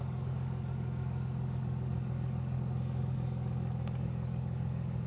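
Jeep KK Cherokee engine idling steadily through a newly fitted Magnaflow stainless muffler (dual 2.25-inch pipes in, single 3-inch tailpipe out), heard close beneath the vehicle as an even, low exhaust rumble.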